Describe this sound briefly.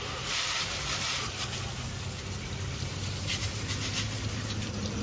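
Water from a garden hose spray nozzle splashing over a car's engine bay, rinsing off degreaser.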